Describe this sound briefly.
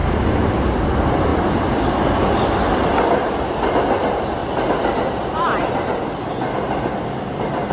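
New York City subway express train passing through the station at speed on the express track.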